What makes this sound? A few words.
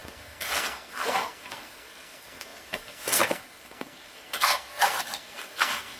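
shovel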